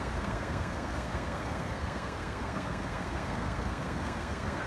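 Creek water rushing steadily over a small cascade of rocks, an even hiss without breaks.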